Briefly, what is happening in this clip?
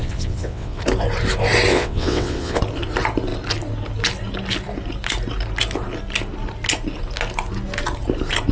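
Close-miked eating: chewing and biting chicken curry, with pieces pulled apart by hand, heard as a dense run of short wet clicks. A steady low hum sits underneath.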